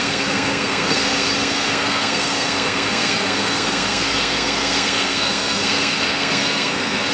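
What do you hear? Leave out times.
Jet engines of a Kawasaki C-1 transport, its twin Pratt & Whitney JT8D turbofans, running at low power on the ground: a steady loud drone with a low hum.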